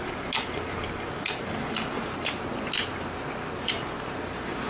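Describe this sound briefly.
A man chewing mouthfuls of marinated pork close to the microphone.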